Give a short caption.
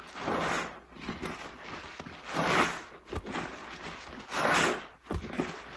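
Stacked soapy sponges squeezed by hand in a tub of dry-paste rinse water.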